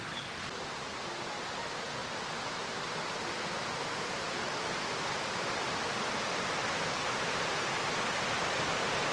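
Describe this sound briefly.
Small woodland brook rushing over a rocky cascade: a steady whoosh of running water that slowly grows louder.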